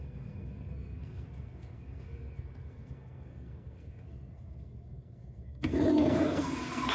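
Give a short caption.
Commercial toilet with a chrome flushometer valve flushing.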